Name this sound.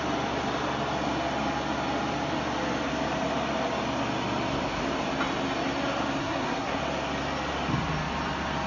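mixer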